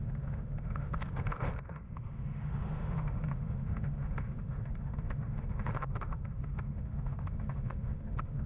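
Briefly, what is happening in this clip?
Steady low rumble of a towed Schwinn dog bike trailer rolling over pavement, as heard from a camera strapped inside the trailer, with frequent small clicks and rattles as it goes over bumps.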